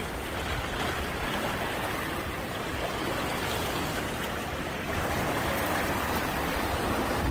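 Small sea waves washing among the rocks of a rocky shore: a steady wash of water that swells slightly in the second half.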